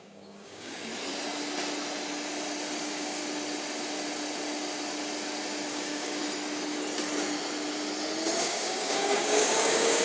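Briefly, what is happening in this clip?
Festool dust extractor switched on with a click, its motor spinning up and running steadily with a whine.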